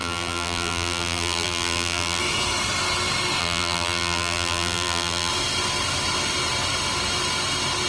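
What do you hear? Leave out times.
Reid 2-C surface grinder running, its grinding wheel spinning free on the spindle.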